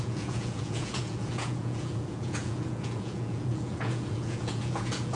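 Room tone: a steady low hum with a few faint clicks and knocks scattered through it.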